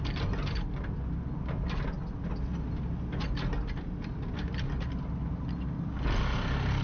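Excavator's diesel engine running hard while it tamps and grades backfill in a trench, with repeated metallic clanks and knocks and a hiss lasting about a second near the end.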